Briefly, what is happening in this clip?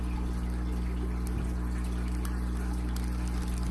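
Small water pump humming steadily, with water trickling over it.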